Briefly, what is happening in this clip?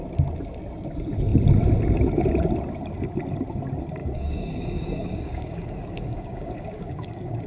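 A scuba diver breathing through a regulator, recorded underwater. Short hissing inhalations alternate with longer rumbling gushes of exhaled bubbles, about four breaths in all.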